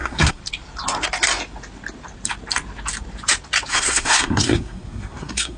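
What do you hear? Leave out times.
Close-miked chewing and mouth clicks of someone eating soft layered mousse cake.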